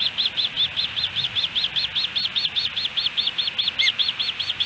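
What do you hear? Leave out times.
Ospreys calling at the nest.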